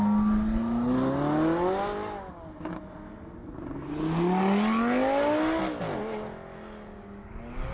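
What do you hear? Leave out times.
Supercar engines accelerating hard in a run of separate pulls, each climbing in pitch through the revs and dropping back at the upshifts. The first is a Ferrari 458 Italia's V8 pulling away.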